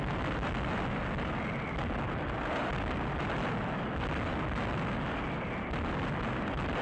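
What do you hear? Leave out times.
A barrage of daytime firecrackers and aerial bangers going off in rapid succession, so dense that the bangs merge into one loud, unbroken rumble.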